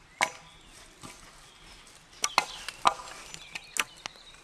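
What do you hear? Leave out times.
Hatchet chopping at a long, thin green sapling pole, trimming off its side branches.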